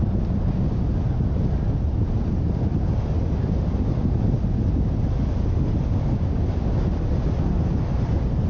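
Steady low rumble of a car driving along a road: tyre and road noise mixed with wind buffeting the microphone.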